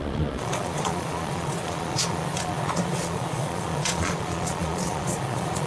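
Small clamps being released and taken off a glued-up wood inlay strip: scattered sharp clicks and clacks a second or so apart, over a steady low hum.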